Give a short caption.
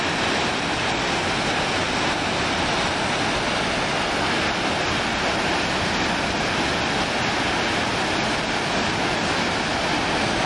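Waterfall rushing: a steady, even noise of falling water that holds the same level throughout.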